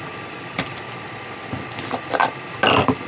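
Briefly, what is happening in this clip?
Cardboard box and plastic bottles and cup of a home hair-dye kit being unpacked and handled: scattered clicks, taps and knocks.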